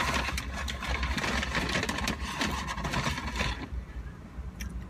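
Rapid crackling and rustling of fast-food paper packaging being handled, which stops about three and a half seconds in.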